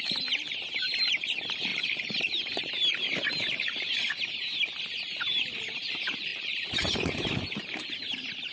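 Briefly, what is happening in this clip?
A flock of young desi chickens and chicks cheeping continuously, many high peeps overlapping into a steady chorus with the odd cluck.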